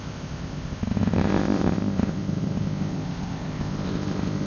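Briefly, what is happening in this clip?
Motorcycle engine running under way in slow, close traffic, with the noise of surrounding vehicles.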